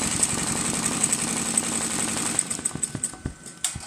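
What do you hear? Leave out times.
Tajima Neo 12-needle embroidery machine stitching at speed, a fast, steady rattle.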